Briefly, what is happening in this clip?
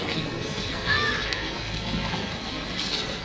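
Chickens clucking in the background.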